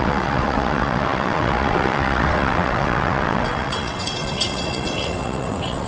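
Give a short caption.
Amtrak autorack cars rolling away down the track.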